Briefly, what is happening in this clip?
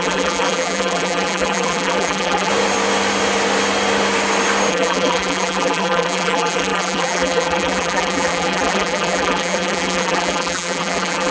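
Zelmer Aquawelt water-filter canister vacuum cleaner running steadily.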